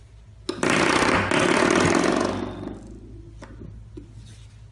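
Spring door stop twanging as a puppy flicks it, twice about a second in: a loud buzzy boing that rings out and fades over about a second and a half, followed by a couple of faint taps.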